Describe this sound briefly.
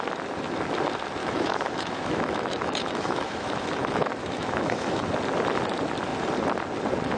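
Wind rushing over the microphone of a camera on a moving bicycle, mixed with tyre and road noise.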